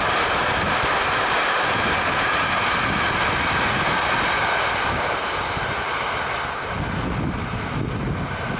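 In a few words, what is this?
freight train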